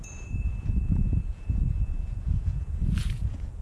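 Wind buffeting the camera microphone in wingsuit flight, a rough low rumble, with a bell-like chime struck just after the start that rings for about three seconds. A brief high hiss comes near the end.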